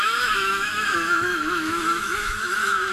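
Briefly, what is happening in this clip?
Motocross bike engine revving hard and dropping back as the rider shifts gears and rolls on and off the throttle, pitch rising and falling over and over.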